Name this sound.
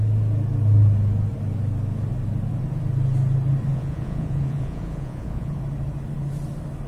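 engine rumble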